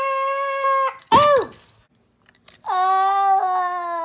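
A person's voice giving long, high-pitched held cries while playing out the toy characters' jump and flight: a sustained cry of about a second, a short rising-and-falling one right after, then another long cry that starts near the three-second mark.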